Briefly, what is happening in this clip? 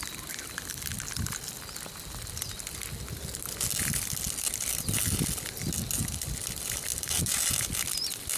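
Molten lava creeping over and crushing metal cans.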